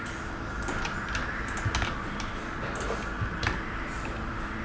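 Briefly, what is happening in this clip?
Computer keyboard being typed on.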